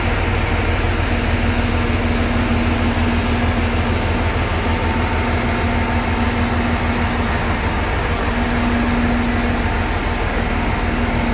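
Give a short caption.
A stationary JR East E531-series electric train (set K451) idles at the platform. Its onboard auxiliary equipment and air-conditioning give a steady hum over a low rumble, with a faint tone that comes and goes.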